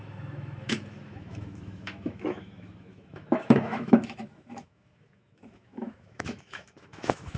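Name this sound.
desoldering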